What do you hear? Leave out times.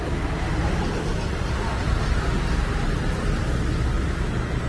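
Military vehicles in a mobile column driving past, a steady heavy engine rumble with road noise.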